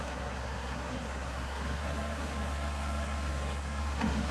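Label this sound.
backhoe loader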